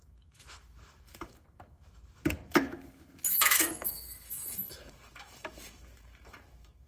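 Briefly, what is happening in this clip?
Metal tool clinks and knocks as a combination wrench works the rear axle nut of a Harley-Davidson touring motorcycle.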